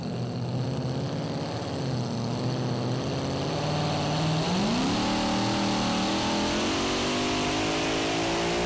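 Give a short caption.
Supercharged engine of a Chevrolet pickup pulling car running at low revs.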